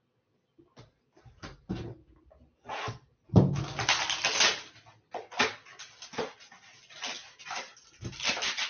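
Hands handling a cardboard trading-card hanger box and a stack of cards: a run of rustles, scrapes and light taps, the loudest and longest stretch about three and a half seconds in.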